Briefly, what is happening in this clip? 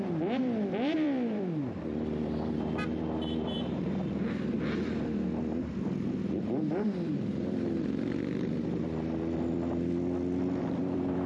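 Kawasaki Z800's inline-four engine under way, its pitch climbing steadily and dropping back at each gear change.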